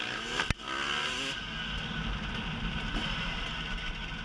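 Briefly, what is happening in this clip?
2018 KTM 300EXC single-cylinder two-stroke dirt bike engine, heard from on board, revving up and down again and again while riding.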